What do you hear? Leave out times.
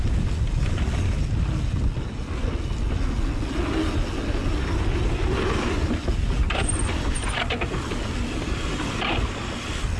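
Mountain bike descending a rough trail, heard through a GoPro action camera: a steady low rumble of wind and tyre noise, broken by frequent rattles and knocks as the bike runs over bumps.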